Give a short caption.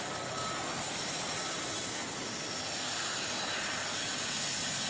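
Heavily loaded coal train climbing a grade: diesel-electric locomotives working hard under power, with the steady rumble of the loaded coal wagons rolling past and now and then a thin wheel squeal.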